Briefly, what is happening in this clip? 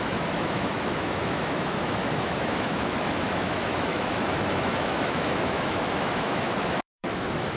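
Ocean surf breaking and washing up the shore, a steady rush of white water with no separate crashes standing out.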